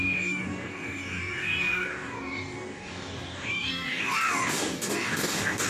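Two domestic cats yowling at each other in long, wavering caterwauls that glide up and down in pitch. About three and a half seconds in, this breaks into a sudden noisy scuffle of screeches and sharp clatters as they clash.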